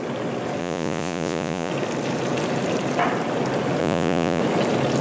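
Chicken broth boiling hard in a cast iron skillet of chicken and orzo, a steady bubbling sizzle, with one light tap a little past three seconds in.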